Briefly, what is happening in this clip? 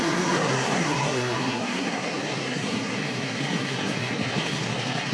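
Frontier OS35 sawmill's 670cc engine running cold on full choke.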